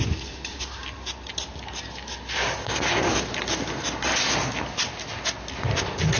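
Water mist sprayer hissing in two short bursts, about two and a half and about four seconds in, over scattered light ticks and patter of drops on the aviary. A low rumble comes in near the end.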